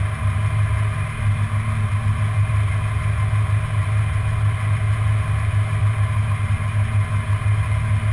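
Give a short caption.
1994 Ford Bronco engine idling steadily, heard from under the truck.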